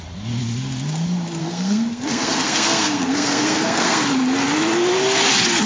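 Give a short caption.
Porsche 911 GT3 rally car's flat-six engine revving hard on loose gravel.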